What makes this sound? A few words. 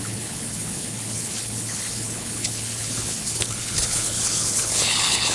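papyrus scroll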